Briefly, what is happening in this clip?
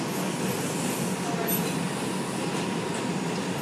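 R142 subway car running at speed on elevated track, heard from inside the car: a steady rumble of wheels on rail, with a few faint clicks.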